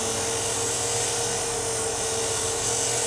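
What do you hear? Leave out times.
Parkside PBTS 370 B2 belt and disc sander running with a steady motor hum.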